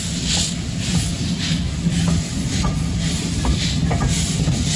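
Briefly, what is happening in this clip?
Steam locomotive exhausting in regular beats with a steady hiss of steam.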